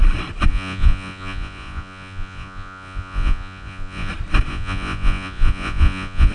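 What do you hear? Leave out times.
Wind buffeting the microphone in irregular low gusts, with scattered rustles and knocks.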